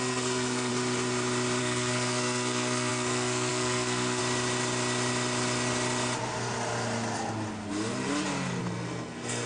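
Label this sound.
truck engine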